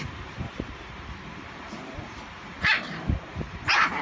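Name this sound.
dog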